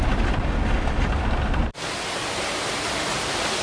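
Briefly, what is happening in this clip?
Low rumble and road noise of a moving car, heard from inside the car.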